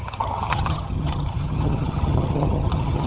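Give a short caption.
Mountain bike descending a loose dirt trail at speed: wind rushing over the camera microphone, tyres rolling on dirt and the bike rattling over bumps.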